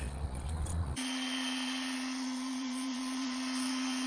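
Electric palm sander running with a steady, even hum that starts suddenly about a second in, used on the cut PVC pipe pieces.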